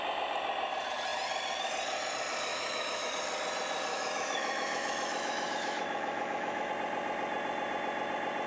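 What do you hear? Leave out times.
Diesel engine sound of 1/14-scale RC construction models idling steadily.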